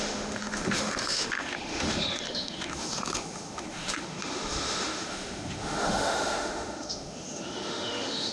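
Handling noise as a freshly caught largemouth bass is unhooked and held in a kayak: scattered sharp clicks, knocks and scrapes of hands, lure and hull, busiest in the first half.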